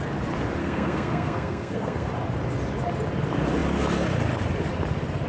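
Busy street ambience: a steady hubbub of many passers-by's voices mixed with general city noise, growing a little louder toward the end.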